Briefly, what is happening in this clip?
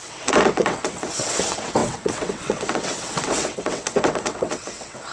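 Dry-erase marker writing on a whiteboard: a run of short taps and scratchy strokes.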